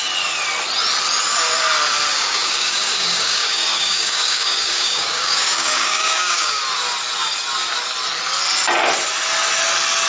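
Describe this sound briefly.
Steady rubbing of abrasive paper on a wooden chair, continuing without a break.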